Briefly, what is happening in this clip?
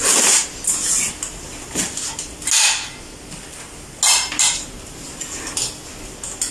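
Light clinks and scrapes of a spoon against a small metal bowl and over thin-stretched feteer dough as melted ghee is spread on it.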